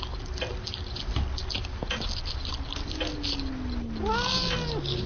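Experimental sound collage of layered samples: scattered clicks and taps throughout, a low tone that slides slowly downward over the last two seconds, and a short tone with overtones that rises and falls about four seconds in.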